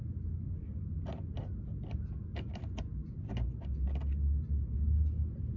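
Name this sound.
hand tools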